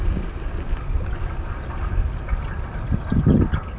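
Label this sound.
wind noise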